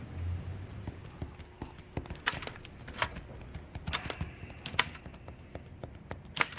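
Manual typewriter keys pecked out slowly one at a time, irregular keystrokes with uneven pauses between them.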